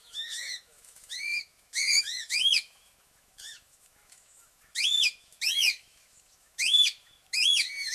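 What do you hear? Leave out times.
Budgerigars chirping.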